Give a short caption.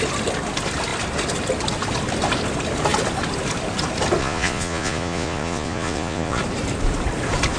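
Wind on the microphone and lapping lake water.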